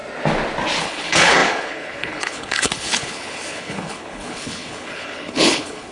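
Scattered soft knocks, sharp clicks and two short brushing sounds of someone moving about on a bare hardwood floor and handling gear, with a cluster of clicks about two and a half seconds in.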